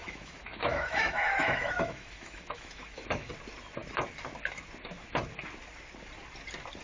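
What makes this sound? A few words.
rooster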